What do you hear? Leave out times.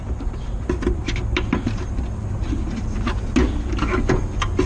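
Scattered sharp clicks and knocks of hard plastic as a Dacia Duster's rear tail light housing and its bulb holder are handled and fitted together, some coming in quick clusters, over a low steady background rumble.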